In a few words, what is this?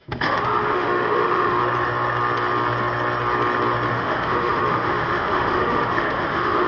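citrus juicer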